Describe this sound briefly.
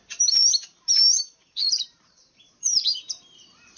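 Oriental magpie-robin singing: a rapid stream of varied, sweet whistled phrases, broken by short pauses.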